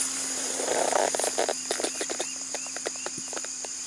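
Steady outdoor chorus of insects, with a brief rustle about a second in and then a run of light, irregular clicks and small repeated chirps.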